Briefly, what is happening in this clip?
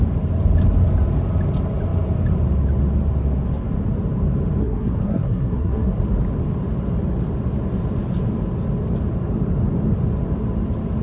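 Car driving, heard from inside the cabin: a steady low rumble of engine and tyres on the road.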